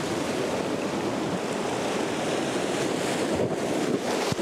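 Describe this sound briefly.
Ocean surf breaking against and washing over rocks: a continuous rush of white water.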